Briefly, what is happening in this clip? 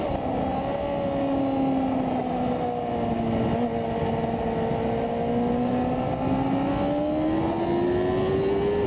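Sport motorcycle engine at speed on track, heard onboard over steady wind rush: its pitch climbs slowly under acceleration and falls back into corners.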